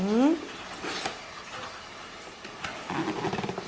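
A short rising vocal sound just after the start, then soft rustling and a few light clicks of a cardboard gift box being slid open, with a louder rustle about three seconds in.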